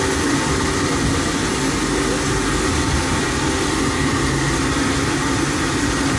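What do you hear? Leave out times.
A modern low-floor city tram rolling past close by.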